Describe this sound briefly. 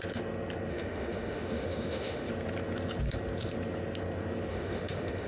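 Scattered small clicks and taps of hand tools handling phone parts.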